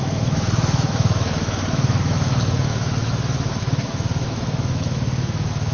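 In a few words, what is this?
vehicle engine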